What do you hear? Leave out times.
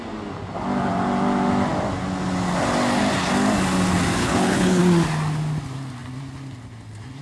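Two rally cars in turn driving hard past on a gravel forest stage, engines revving and changing gear.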